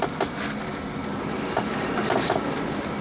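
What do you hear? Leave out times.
A few light clicks and taps in small groups.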